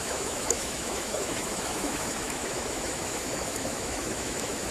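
Steady rushing hiss of river water picked up by a submerged camera, with a thin high whine over it and one faint tick less than a second in.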